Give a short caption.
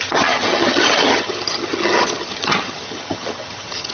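Hands working small craft parts at a table: scattered sharp clicks and light knocks, with two stretches of rustling.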